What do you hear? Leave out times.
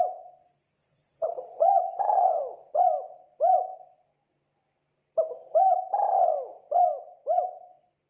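Spotted dove cooing.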